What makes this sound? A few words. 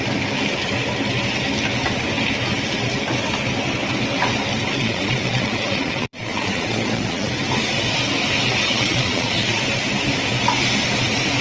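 frying food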